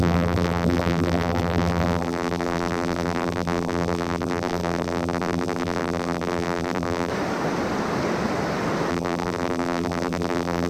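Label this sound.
river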